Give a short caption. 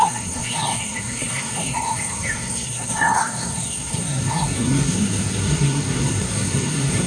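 Birds chirping and calling over a steady high insect drone.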